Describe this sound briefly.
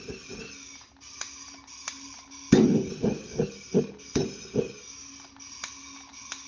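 Handheld gas blowtorch hissing steadily inside a thrown clay vase to dry and stiffen its bottom, with several soft thuds as gas collecting in the vessel catches.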